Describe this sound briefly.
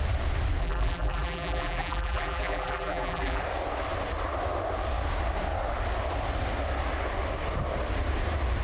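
A Boeing 737-800's CFM56 turbofan engines running loud and steady as the airliner rolls out on the runway after landing.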